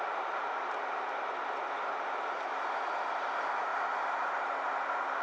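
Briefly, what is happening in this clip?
Airliner cabin noise at a window seat over the wing of an Airbus A330-300: a steady, loud rush of airflow and Rolls-Royce Trent 700 engine noise in flight.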